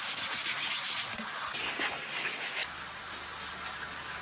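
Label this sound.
water, knife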